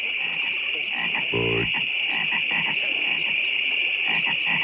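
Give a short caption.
Frogs croaking in a night swamp.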